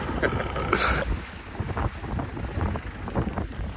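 Open-top 4x4 safari jeep driving on a rough dirt track: an uneven low engine and road rumble with wind buffeting the microphone, and a brief hiss about a second in.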